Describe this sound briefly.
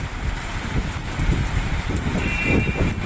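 Heavy rain pouring down on a wet street, a steady hiss with an uneven low rumble underneath.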